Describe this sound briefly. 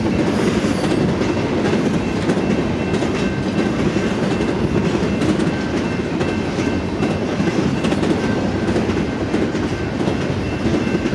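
Double-stack intermodal train's well cars passing fast: a steady, loud rumble of steel wheels on the rails that goes on without a break.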